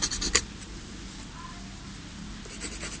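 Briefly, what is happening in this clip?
Pencil scratching on paper in fast back-and-forth shading strokes.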